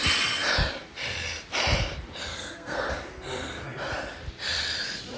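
Heavy breathing from someone winded after a workout, with a hard breath about once a second. A few knocks from the phone being handled come in between.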